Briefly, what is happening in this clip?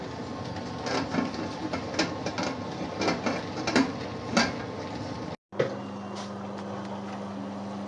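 Metal kitchenware clattering: a metal ladle and lid knocking and clinking against an aluminium pressure cooker in a run of irregular clinks and knocks.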